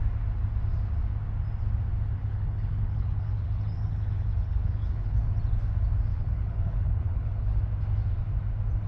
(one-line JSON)
{"title": "all the mornings of the ... - jul 9 2013 tuesday 07:03", "date": "2013-07-09 07:03:00", "latitude": "46.56", "longitude": "15.65", "altitude": "285", "timezone": "Europe/Ljubljana"}